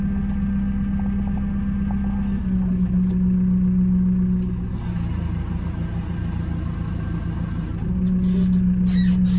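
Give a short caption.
JCB telehandler's diesel engine heard from inside the cab, revved up to drive the hydraulics as the boom lifts a steel beam.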